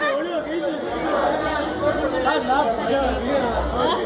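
Several people talking over one another in unintelligible party chatter.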